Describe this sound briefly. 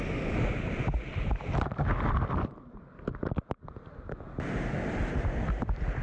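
Whitewater rushing and splashing over a kayak surfing a river wave, heard close on a small action-camera microphone.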